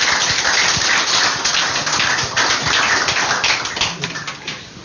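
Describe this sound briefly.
Audience applauding.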